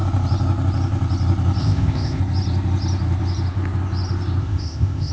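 Motorcycle engine idling steadily, with a bird chirping a short high note over and over, about two or three times a second.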